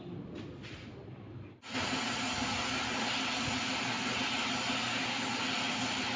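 Paint spray gun starting to spray topcoat onto a car bumper: compressed air and paint come on suddenly about two seconds in as a steady, loud hiss.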